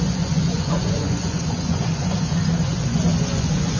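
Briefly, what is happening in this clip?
Chickpeas sizzling gently in water and oil on a large steel griddle, over a steady low hum and faint background chatter.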